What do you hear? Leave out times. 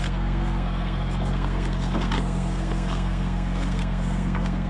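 Diesel engine of a Mahindra 1626 compact tractor running steadily while its backhoe digs, with a few short clunks scattered through.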